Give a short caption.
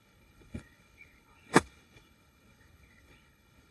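A 60-degree wedge striking a golf ball on a short chip shot.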